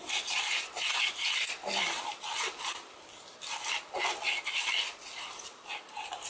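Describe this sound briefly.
A short piece of chainsaw chain scraped back and forth along the groove of a worn, freshly hammered chainsaw bar, metal rasping and clinking in short strokes as the groove is checked for tight spots.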